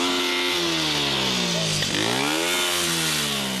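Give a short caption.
Small single-cylinder Honda motorcycle engine running just after being kick-started.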